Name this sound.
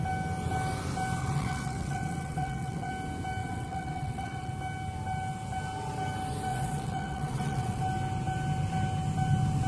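level crossing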